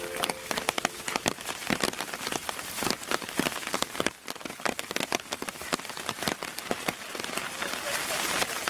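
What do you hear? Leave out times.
Heavy rain falling, a steady hiss with many sharp raindrop hits close to the microphone.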